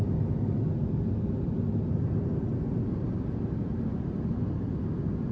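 Airbus A350's Rolls-Royce Trent XWB turbofan engine in cruise flight, heard from inside the cabin beside the wing as a steady, low rumble.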